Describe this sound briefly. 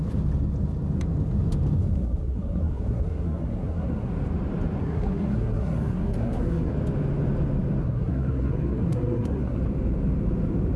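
A car driving, heard from inside the cabin: a steady low rumble of engine and tyres on a road covered in mud and storm debris, with scattered sharp clicks.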